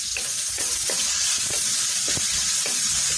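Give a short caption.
Onions and tomatoes sizzling in hot oil in a metal wok, a steady high hiss.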